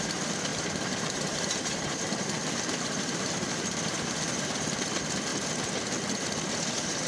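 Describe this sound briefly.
Motorised railway track car (jigger) running steadily along the rails, its small engine chugging under way.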